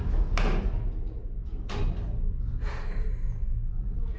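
Steady low rumble inside a ferry's stainless-steel passenger lift, with three short, sharp bursts of noise about a second apart.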